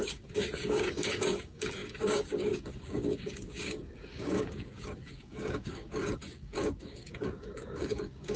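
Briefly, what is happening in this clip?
Scissors cutting through a paper pattern: faint, irregular snips and paper scraping as the blades work along the drafted line.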